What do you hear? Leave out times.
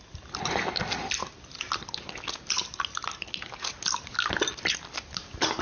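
Close-miked wet mouth sounds of a man licking and eating mango quark dessert from a glass: a dense run of lip smacks, tongue clicks and chewing.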